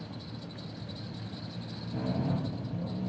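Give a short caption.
Toyota FJ Cruiser's V6 engine running at low revs as the truck crawls down over rocks.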